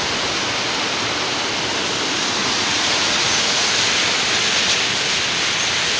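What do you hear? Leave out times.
Steady rush of a small mountain stream tumbling over rocks.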